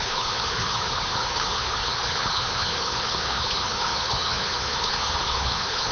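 Red sauce with grouper chunks sizzling and bubbling in a hot cast iron skillet as it is stirred, heating through, with a pot of water at the boil beside it: a steady hiss.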